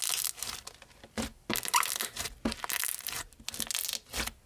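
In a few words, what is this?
slime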